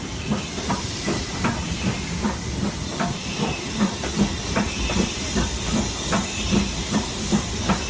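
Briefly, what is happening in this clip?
Steam locomotive 80078, a BR Standard Class 4 2-6-4T tank engine, working steadily under way.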